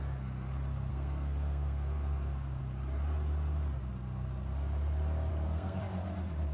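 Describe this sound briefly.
CFMoto UForce 600 side-by-side's single-cylinder engine running under load, its pitch rising and falling again and again with the throttle as it pushes through heavy wet snow.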